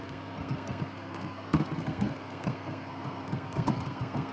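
Typing on a computer keyboard: irregular quick key clicks in small bursts, over a steady low hum.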